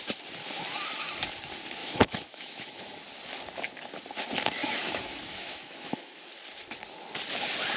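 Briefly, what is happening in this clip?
Scattered clicks, knocks and rustling from hands-on work.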